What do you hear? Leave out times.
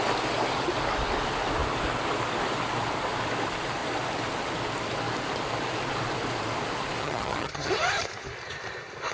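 Small woodland brook babbling over mossy rocks, a steady rush of running water.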